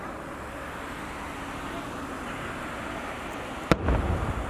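An aerial firework shell bursts with a single sharp bang about four seconds in, followed by a deep rumble that dies away over a steady background of noise.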